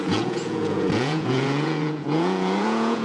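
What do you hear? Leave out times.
Jeep CJ5 off-road race vehicle's engine revving hard, its pitch climbing and dropping again and again as it accelerates and changes gear, over the noise of tyres on loose dirt and gravel. The sound breaks off abruptly a couple of times.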